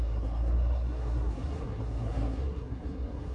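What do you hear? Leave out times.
Heuliez GX 137 city bus with an Iveco Tector 7 diesel engine, running as the bus drives.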